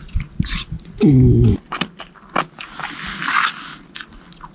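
A person eating freshly cooked instant noodles: sharp clicks of the utensil against the container, chewing and a slurp a few seconds in, and a short hummed "mm" about a second in.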